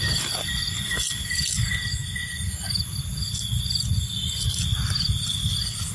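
Outdoor woodland ambience: insects trilling steadily with a soft pulse about twice a second, over a constant low rumble, with a few sharp clicks scattered through.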